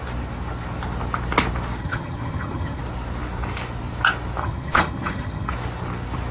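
A cat eating dry kibble from a ceramic bowl: a few faint, sharp clicks of the pieces knocking against the bowl and its teeth, the loudest two about three and a half and four and a half seconds in.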